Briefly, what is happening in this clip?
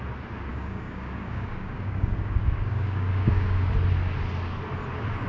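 Outdoor town ambience.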